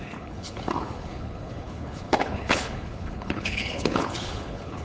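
Tennis rally on a hard court: a series of sharp pops as the players' rackets strike the ball and the ball bounces, spaced irregularly about a second apart.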